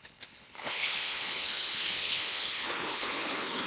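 Stovetop pressure cooker venting steam through its whistle vent in a loud, steady hiss that starts abruptly about a second in and eases slightly near the end. It is letting out its remaining pressure after cooking.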